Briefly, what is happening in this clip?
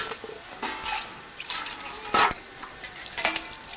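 Metal dishes (platters, cups and a bucket) clanking and scraping as they are washed by hand, with splashes of water. About half a dozen separate clatters, some with a short metallic ring.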